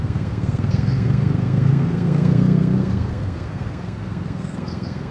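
Low rumble of a passing motor vehicle that swells about one and a half to two and a half seconds in and then fades, with a few brief high chirps from small birds.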